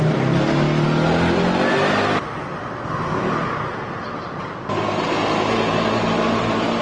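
Street ambience with a motor vehicle engine running, its pitch rising gently over the first couple of seconds. The sound changes abruptly twice, about two and a half and five seconds in.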